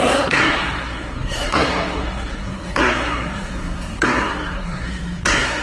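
A person doing a jumping HIIT exercise on a wooden studio floor: a sudden sound about every 1.2 s, each dying away over about a second.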